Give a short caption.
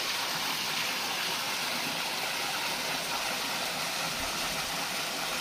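Steady rush of flowing water, a creek spilling over a low waterfall.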